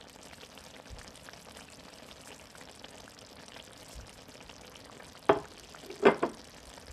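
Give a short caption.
Eggplant and tomato stew simmering and bubbling in a stainless steel pan.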